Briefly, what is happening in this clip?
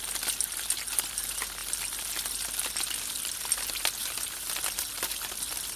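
Water splashing down a cup-style metal rain chain, spilling from each cup into the one below: a steady splashing hiss with many small drips.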